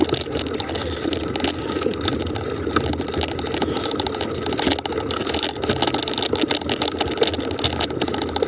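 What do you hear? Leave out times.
Mountain bike pedalled slowly along a dirt track: steady tyre noise on loose dirt with many small clicks and rattles from the bike.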